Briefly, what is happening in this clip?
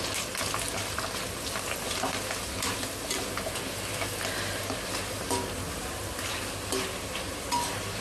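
Chips deep-frying in hot oil in a steel kadhai, a steady sizzle, with scrapes and clicks of a metal skimmer against the pan as the chips are stirred and lifted out.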